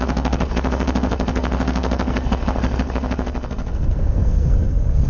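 Bajaj CT 110 BS6's 115 cc single-cylinder engine idling fast on a cold morning start, a rapid, even putter. The speaker puts the high idle down to the ECU reacting to the cold engine and says it is nothing to worry about. About three seconds in, it gives way to a lower rumble with wind on the microphone as the bike is ridden.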